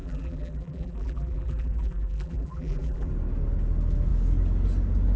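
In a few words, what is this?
bus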